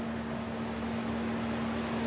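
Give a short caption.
A research ship's machinery running with a steady hum on one tone, over a low wash of noise.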